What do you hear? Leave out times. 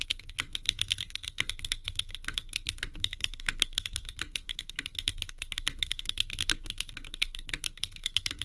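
Continuous fast typing on an F2-84 v2 mechanical keyboard with an aluminum plate, stock SWK Jieum switches and GMK ABS doubleshot keycaps: a dense run of loud, clacky keystrokes.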